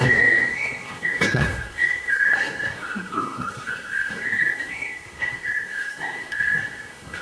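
A person whistling a tune of short held notes that step up and down. A few thumps come with it, the loudest a little under one and a half seconds in.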